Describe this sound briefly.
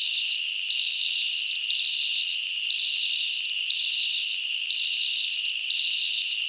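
A steady, high-pitched chorus of insects chirring, with a slow, regular pulse running through it.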